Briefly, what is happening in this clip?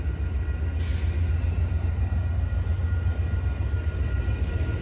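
Amtrak Superliner bilevel passenger cars rolling slowly past close by: a steady low rumble of wheels on rail.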